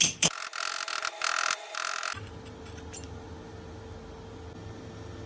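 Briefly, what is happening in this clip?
A hammer tapping folded flanges of thin sheet metal against a steel plate, in two quick runs of about five blows each. Stretches of rough scraping noise come before, between and after the blows.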